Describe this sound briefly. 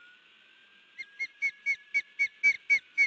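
Osprey alarm calling: two runs of about ten sharp, whistled notes each.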